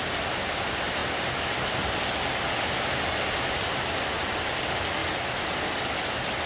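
Heavy rain falling steadily on leaves and a roof, a dense, even hiss with no let-up.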